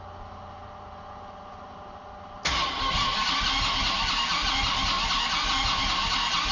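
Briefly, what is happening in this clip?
Twin-turbo Viper V10 turned over on its starter without firing, in three cranks.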